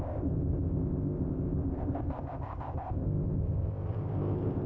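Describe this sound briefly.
Off-road mud truck engine running loud and steady.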